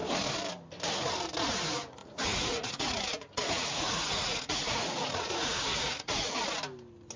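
Firewood bundling machine wrapping a bundle of split wood in stretch film: the wrap ring turns and plastic film pulls off the roll as a loud, steady, noisy hiss, which stops about a second before the end.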